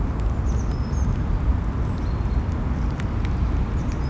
berlin: heinrich-von-kleist-park - the city, the country & me: rain drops
rain drops on dry leaves, distant traffic drone
the city, the country & me: february 15, 2014